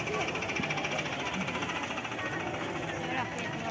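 Street bustle of a crowded fair: people's voices all around, under a rapid buzzing rattle from a small motorcycle engine running close by.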